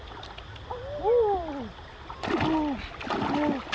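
Splashing in shallow river water as hands thrash and grab at fish, starting about halfway through and continuing to the end.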